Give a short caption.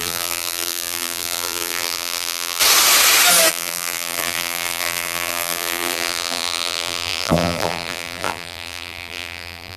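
A handheld power cutting tool running and cutting into a car's steel sill, its pitch sagging and rising as it bites into the metal.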